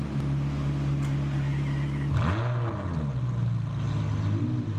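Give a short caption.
Ferrari 599 GTO's V12 engine idling.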